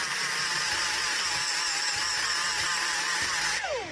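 A small grinder with an abrasive disc runs at speed, grinding metal on a hydraulic valve block, its whine wavering as the disc bites. About four seconds in it is let off and spins down, the pitch falling quickly.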